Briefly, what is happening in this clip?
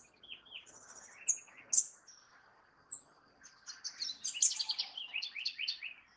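House wren (Troglodytes aedon) singing.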